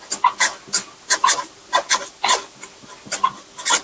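Felt-tip pen writing capital letters on paper: a run of short, faint strokes, one after another.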